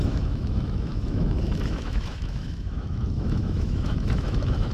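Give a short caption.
Downhill mountain bike riding a dirt forest trail, heard from a camera on the rider: wind buffeting the microphone and tyres rolling over dirt, with sharp clicks and rattles from the bike over bumps.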